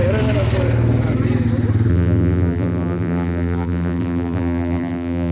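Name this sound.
motorcycle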